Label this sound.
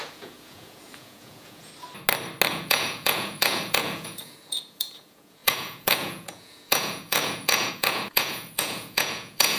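file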